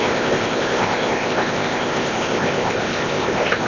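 Shallow stream water flowing steadily over a stony bed, an even, continuous wash of moving water.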